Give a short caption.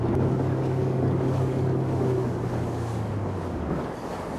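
Small boat's outboard motor running at speed, a steady drone over rushing water and wind buffeting the microphone.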